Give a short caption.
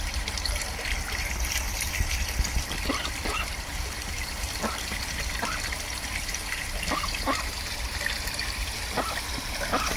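Indian Runner duck dabbling, its bill sifting and splashing in shallow trickling water.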